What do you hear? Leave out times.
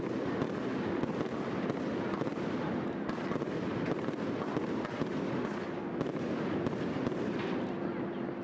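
Firework cakes (compound batteries) firing a rapid barrage: a dense, continuous stream of bangs and crackling from launched shots and bursting stars.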